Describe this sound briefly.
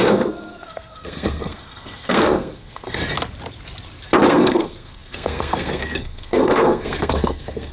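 Red clay bricks being loaded one by one into a steel wheelbarrow.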